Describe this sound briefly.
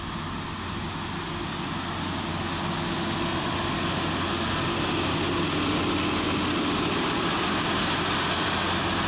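Motor grader's diesel engine running steadily while its blades push and scrape snow along the road, with a continuous hiss of snow and blade over the engine.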